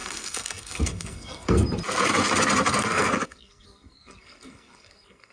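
A removed ute wheel and tyre being handled on gravel: a thud, then a heavier thump, then about a second and a half of crunchy scraping that cuts off suddenly, leaving only faint scattered knocks.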